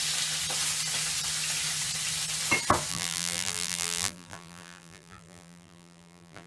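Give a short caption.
Strips of beef dropped into hot oil in a frying pan, sizzling loudly.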